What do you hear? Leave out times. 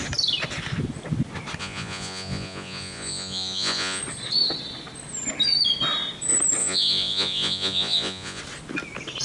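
Fried rice shovelled quickly into the mouth with chopsticks: chopsticks clicking and scraping on the plate, with chewing. Small birds chirp throughout in short repeated calls.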